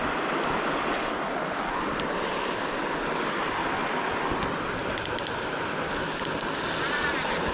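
Steady rush of river water with wind on the microphone, broken by a few quick, sharp clicks in the second half and a brief hiss near the end.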